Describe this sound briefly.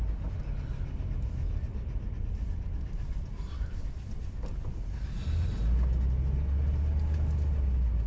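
Steady low rumble of a vehicle being driven, heard from inside the cab.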